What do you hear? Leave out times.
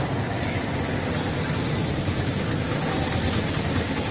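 Steady street traffic noise: vehicle engines running, with no single event standing out.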